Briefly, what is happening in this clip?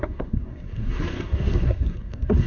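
Wind rumbling on the microphone on open ice.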